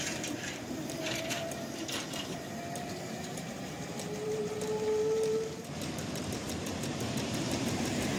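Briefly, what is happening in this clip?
Electric trolleybuses running past amid street traffic, their traction motors giving a rising whine as they pull away.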